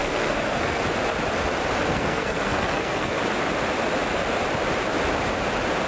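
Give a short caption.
Treated wastewater rushing and churning where it pours out of a culvert into a concrete outflow channel: a steady rush that starts and stops abruptly.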